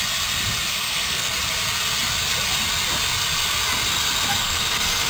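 Narrow-gauge saddle-tank steam locomotive 'Palmerston' running toward the listener with a steady hiss of steam, growing slowly louder as it comes closer.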